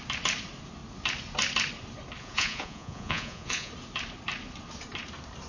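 Chalk writing on a chalkboard: an irregular string of short taps and scrapes as letters are written.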